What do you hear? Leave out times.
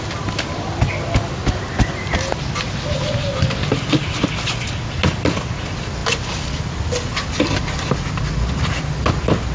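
Wooden pole jabbing and tamping the earth around the base of upright log stakes.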